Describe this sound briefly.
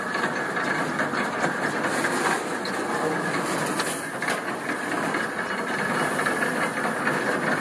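Vintage stationary hay baler running as hay is fed into its chamber: a steady mechanical clatter.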